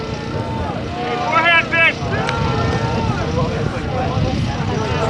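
Players on the field talking and calling to one another, faint and distant over a low steady rumble, with two short loud high-pitched shouts about one and a half seconds in.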